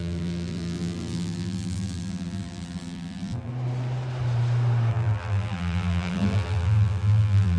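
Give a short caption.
Historic rally car engines on a special stage. First an engine accelerates hard, its pitch climbing in steps through the gears. After a cut, an engine revs up and down rapidly, again and again.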